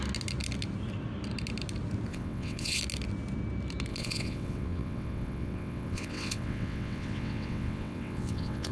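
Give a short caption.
A knife blade scraping and shaving the cut edge of a clear plastic syringe barrel to sharpen it, in short irregular scratchy strokes and clicks, over a steady low background rumble.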